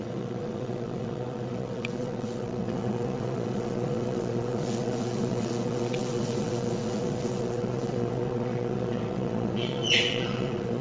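A steady mechanical hum with several fixed low tones, and, about nine and a half seconds in, one brief high-pitched squeaky call from a jaguar cub.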